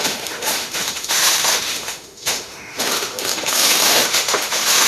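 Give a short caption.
Plastic grocery packaging crinkling and rustling as bagged salads and plastic containers are pulled out of a duffel bag and set down on a wooden table, with a few sharp knocks.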